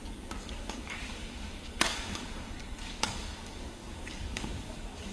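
Badminton rally: rackets striking a shuttlecock, sharp hits coming about once a second, the loudest about two seconds in, over a steady arena background.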